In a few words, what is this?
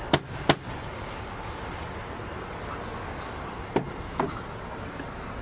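knocking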